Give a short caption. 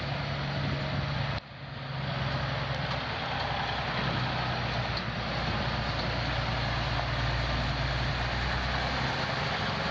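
Freightliner Coronado SD dump truck's Detroit Diesel 14.8-litre six-cylinder engine running steadily, with a loud even hiss over the low engine note.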